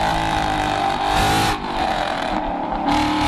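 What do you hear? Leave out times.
A Ford Mustang's engine revving up and down again and again through an autocross course, with wind gusting on the microphone mounted on the outside of the car.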